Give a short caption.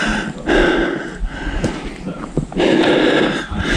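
A hiker breathing hard close to the microphone.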